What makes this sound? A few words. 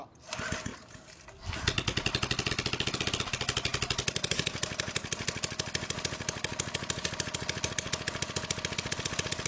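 small engine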